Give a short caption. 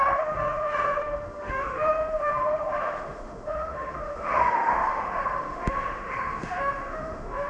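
A pack of beagles baying together, several voices overlapping without a break.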